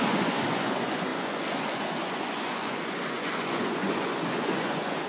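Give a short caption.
Small bay waves breaking and washing up a sandy beach.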